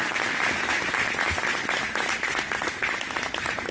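Audience applauding, many hands clapping at once, thinning slightly toward the end.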